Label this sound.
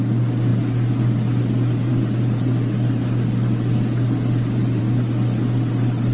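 hum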